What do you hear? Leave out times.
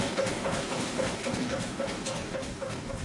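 Motor-driven sugarcane mill (trapiche) running with a steady engine drone as cane is fed through its rollers.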